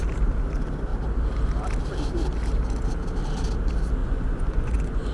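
Camera handling noise: bare skin rubbing and brushing against the camera housing gives soft, irregular rustling over a steady low rumble.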